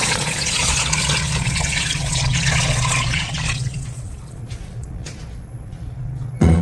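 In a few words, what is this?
pouring water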